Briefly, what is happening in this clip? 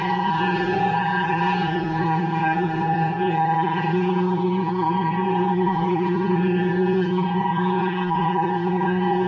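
Federal Signal Thunderbolt 1003A rotating outdoor warning siren, reverse wired, sounding a steady alert tone. The tone holds one pitch throughout.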